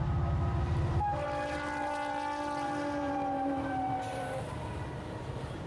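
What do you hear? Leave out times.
Leslie air horn on a Norfolk Southern SD60I diesel locomotive sounding a long chord over the low rumble of the locomotives.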